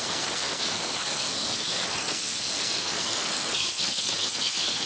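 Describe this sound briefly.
Loud, steady hiss of a high-pressure jet played over engine parts (the EGR valve and intake manifold) as they are cleaned.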